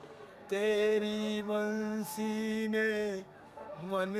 Jodhpur, Rajasthan, Inde - Jodhpur - Ambiance temple
Jodhpur - Rajasthan
Un chauffeur de rickshaw s'amuse de mon matériel de "preneur de son" et tient à m'interpréter un chant à la gloire des divinités hindous.
Foxtex FR2 + Audio-Technica AT825